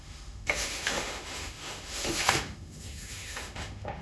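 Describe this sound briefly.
Kitchen handling sounds from food preparation: scattered soft taps and rubbing.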